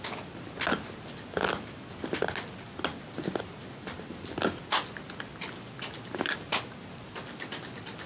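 Dog gnawing a Nylabone chew bone: irregular sharp clicks and crunches of teeth on the hard bone, about one every half second to second, thinning out near the end.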